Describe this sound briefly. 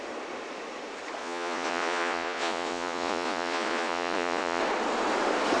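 Ocean surf breaking and washing up a beach, rising and falling in slow swells.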